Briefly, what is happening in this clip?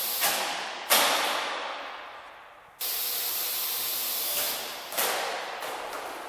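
Parrot AR.Drone quadcopter's electric rotors whirring as a steady hiss with a faint hum.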